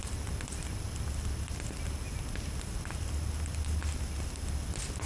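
Small wood fire crackling, with irregular sharp pops a few times a second and one louder pop about four and a half seconds in, over a low rumble of wind on the microphone.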